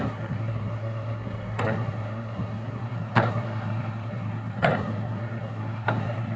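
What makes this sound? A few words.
truck engine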